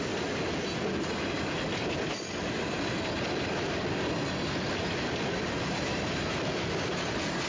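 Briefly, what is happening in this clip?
Freight train cars rolling steadily past on the rails, the wheels rumbling and rattling over the track, with a few brief dips in loudness.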